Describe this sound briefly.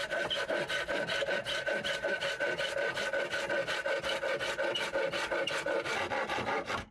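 Wooden boards being worked by hand: a few knocks.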